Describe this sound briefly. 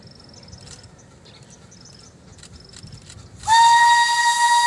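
Taiwan Sugar narrow-gauge steam locomotive sounding its steam whistle.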